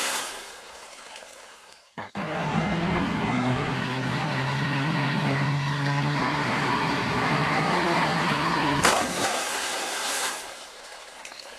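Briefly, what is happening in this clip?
A sharp crash and splash as a toy vehicle plunges into a muddy puddle.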